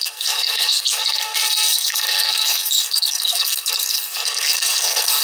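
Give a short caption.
Balsa-wood kit sheets and laser-cut parts being handled and slid over a workbench: faint, irregular rubbing and scraping.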